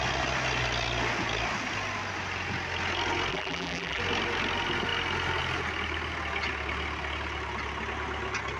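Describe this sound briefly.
Tractor diesel engine running steadily while hauling a heavily loaded trailer.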